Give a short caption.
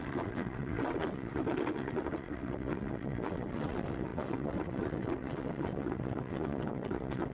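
Summer toboggan sled running down a stainless steel trough.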